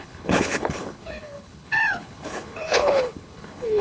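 A domestic cat meowing: about four short, high-pitched mews, the loudest and most drawn-out about halfway through and the last one falling in pitch. A soft handling thump comes about half a second in.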